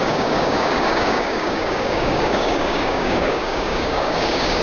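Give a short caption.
Surf breaking on a sandy beach.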